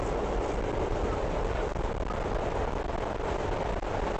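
Vintage R1/9 subway train running, heard from inside the car: a loud, steady rumble that holds even throughout.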